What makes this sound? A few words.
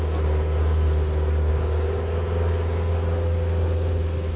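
boat engine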